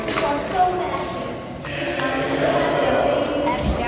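Indistinct voices talking inside a stone fort corridor, with footsteps as people walk through.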